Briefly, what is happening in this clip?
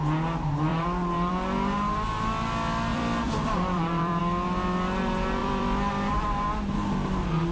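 Renault Clio 172's 2.0-litre four-cylinder engine at full load, heard inside the stripped cabin. Its pitch rises and falls over and over as it accelerates along the straights and slows for the corners of a race track.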